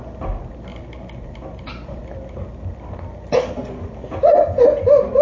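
Mostly quiet room with faint scattered clicks and one sharp click about three and a half seconds in, then a girl making short wordless vocal sounds near the end.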